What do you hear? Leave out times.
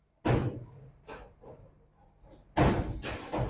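A series of knocks and thuds from objects being handled and set down.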